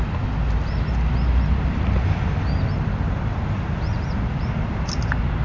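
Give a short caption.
Steady low outdoor rumble, like distant city traffic or wind on the microphone.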